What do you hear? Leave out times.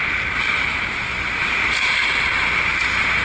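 Ice hockey skate blades scraping and carving on rink ice, with several louder scrapes, and indistinct players' voices in the background.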